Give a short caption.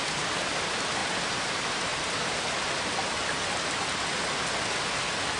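Steady rain falling, an even hiss of drops at a constant level throughout.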